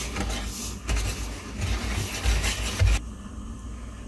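Wire whisk stirring brown sugar and dry spices in a metal bowl: soft, irregular scratching and scraping with a few light knocks. It stops abruptly about three seconds in.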